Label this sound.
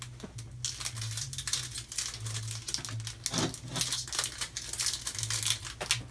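foil wrapper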